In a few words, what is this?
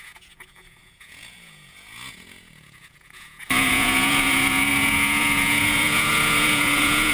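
dirt bike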